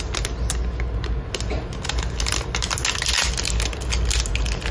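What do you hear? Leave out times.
Unwrapping a roll of 120 medium-format film: the packaging is opened and the foil wrapper is torn and crinkled off the roll, among scattered clicks and taps of handling.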